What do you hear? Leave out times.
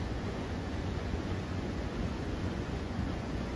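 Small forest waterfall and stream.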